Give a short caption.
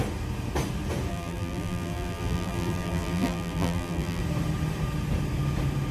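Cabin noise of a Z20500 double-deck electric train running on the line: a steady rumble of wheels on rail with a low hum.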